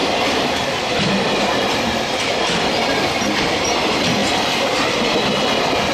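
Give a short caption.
A JR Freight EF210 electric locomotive and its long train of container wagons passing close by at speed.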